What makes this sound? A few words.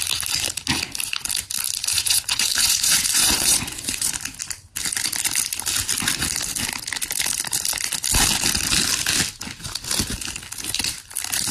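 foil wrapper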